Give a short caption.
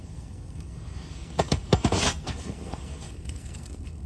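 Handling noise as the caught fish is held.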